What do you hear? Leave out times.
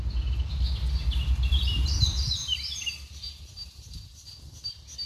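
Outdoor ambience of small birds chirping and singing.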